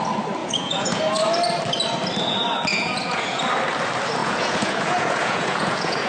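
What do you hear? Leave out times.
Indoor basketball game in a large echoing hall: a basketball bouncing on the hardwood floor, sneakers squeaking, and players and spectators calling out.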